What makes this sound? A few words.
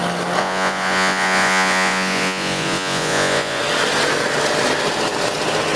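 snowmobile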